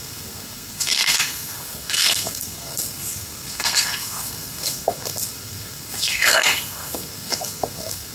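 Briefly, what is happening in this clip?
Pages of a hardcover photobook of heavy coated paper being turned by hand.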